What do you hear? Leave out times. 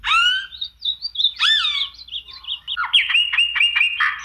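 Songbirds singing in separate phrases of sharp down-slurred whistles and chirps, including a fast run of repeated notes and later a series of repeated chirps.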